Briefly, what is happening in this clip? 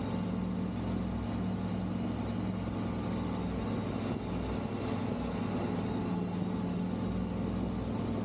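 Fendt tractor's diesel engine running steadily under load as it pulls a loaded lime spreader at spreading speed, a constant low hum.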